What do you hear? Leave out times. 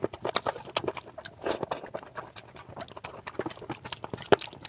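Wet chewing and lip-smacking of a man eating oily rice and curry by hand, close to the microphone: a dense, irregular run of sharp smacks and clicks.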